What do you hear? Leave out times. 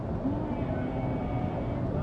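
Steady road and engine noise inside a car cruising on a highway, with indistinct talk running underneath.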